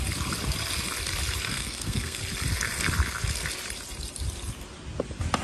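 Running water splashing into a steel pot as it is filled, dying away about four seconds in, followed by a few light knocks.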